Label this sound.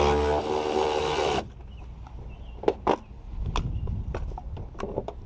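power ratchet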